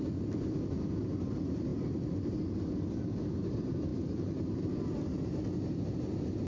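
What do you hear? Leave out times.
Steady loud cabin noise of an Airbus A320-family jet airliner in flight: an even, deep rush of jet engines and airflow with a constant low hum, unchanging throughout.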